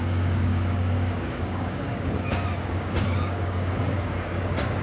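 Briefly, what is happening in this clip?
Steam-hauled passenger train rolling slowly past: blue 14-series coaches go by with a steady low hum and a few light wheel clicks.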